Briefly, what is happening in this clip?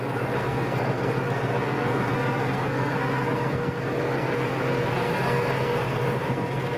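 Case International 1255XL tractor's diesel engine idling steadily.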